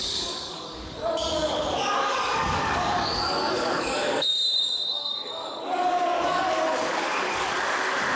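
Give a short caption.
A basketball is dribbled and bounced on a hardwood court in a large, echoing hall, with players and coaches shouting.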